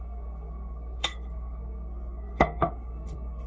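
A metal spoon clinks against a mesh sieve and bowl while lumpy mustard sauce is pressed through the strainer. There is one sharp clink a little over half a second in, then two quick ones close together near the end, over a steady low hum.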